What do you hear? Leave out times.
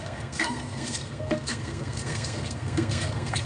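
A spoon stirring raw glutinous rice and chicken pieces in a metal pot.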